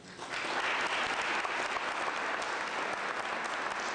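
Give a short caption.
Audience applauding.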